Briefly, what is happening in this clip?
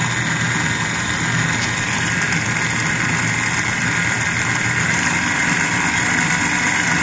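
Small DC motor spinning an aluminium drum through a belt drive, running steadily with a hissing whir that slowly grows a little louder.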